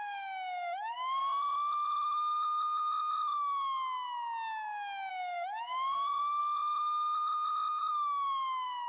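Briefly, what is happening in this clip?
Police siren sounding a slow wail.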